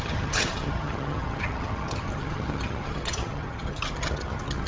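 A person biting and chewing a crispy-crusted fried pie, with a few sharp crunches spread through the chewing over a steady low hum.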